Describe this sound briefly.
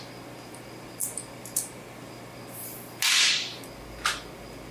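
Small metal pieces set down one at a time on a parchment-lined metal baking sheet.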